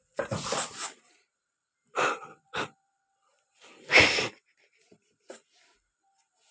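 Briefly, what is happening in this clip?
Several short, breathy hissing bursts from a person's mouth.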